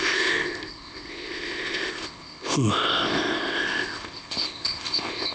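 Rustling and handling noise in dry brush as a person moves to a downed deer, with a short falling grunt of effort about two and a half seconds in. A cricket chirps in a steady rhythm through the last second or so.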